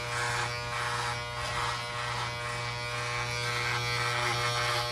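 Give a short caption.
Wahl electric shaver running with a steady buzz as it cuts the hair off a man's head.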